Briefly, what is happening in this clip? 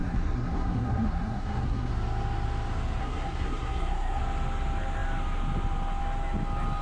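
Caterpillar single-drum roller compactor's diesel engine running steadily as it drives over the coal stockpile base.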